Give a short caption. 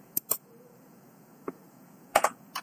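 Computer mouse clicks.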